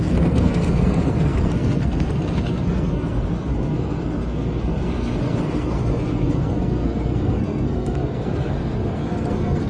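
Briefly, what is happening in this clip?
Automatic car wash working over the car, heard from inside the cabin.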